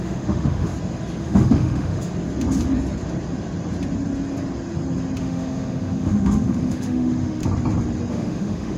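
Cabin noise of a TTC Bombardier Flexity streetcar under way: a steady low rumble with a few scattered knocks, the loudest about one and a half seconds in, and a low hum through the middle.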